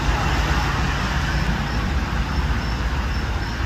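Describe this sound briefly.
Steady outdoor background rumble and hiss.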